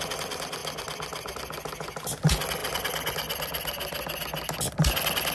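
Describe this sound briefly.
Alyn Foundry RLE model stationary engine running under its governor.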